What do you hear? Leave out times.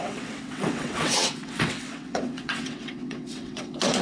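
A few light clicks.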